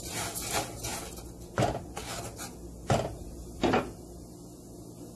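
Wooden spoon stirring rice as it browns in a Royal Prestige stainless steel pan: the dry grains rustle and scrape against the pan. Then come three sharp knocks, about a second apart, the loudest sounds.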